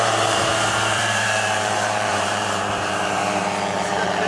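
Weight-shift microlight trike (motorised hang glider) flying past low, its engine and rear pusher propeller giving a loud, steady hum.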